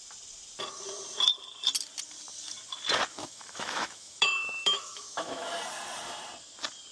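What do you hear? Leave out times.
Irregular metal clinks and knocks of galvanized well pipe, fittings and chain being handled at a wellhead.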